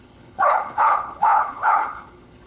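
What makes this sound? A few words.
dog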